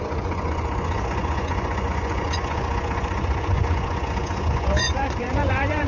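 Massey Ferguson 260 tractor's diesel engine running steadily with a low, even pulse, driving a wheat thresher through its shaft. A sharp click about five seconds in.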